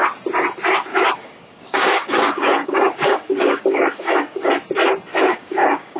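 A man laughing in a long run of short, evenly spaced bursts, about three or four a second.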